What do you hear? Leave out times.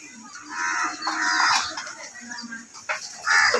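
Chickens clucking faintly, in two stretches.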